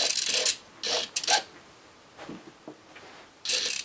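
The elevator servo of an E-flite UMX PT-17 ultra-micro biplane buzzing in short bursts as the elevator is driven up and down from the transmitter. There are three quick bursts, a pause of about two seconds, then another burst near the end.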